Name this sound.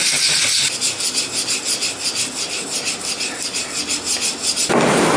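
knife sharpening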